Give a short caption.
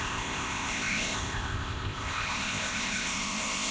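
A chainsaw revving up, holding and dropping back several times while cutting, over the steady low hum of the bucket truck's engine.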